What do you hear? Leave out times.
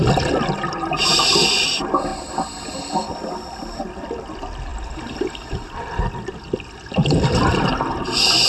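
Scuba diver breathing through a regulator underwater.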